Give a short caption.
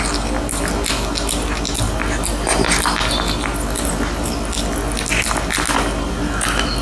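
Tabby kitten eating slices of turkey breast from a plate: close-up chewing, a run of irregular small clicks.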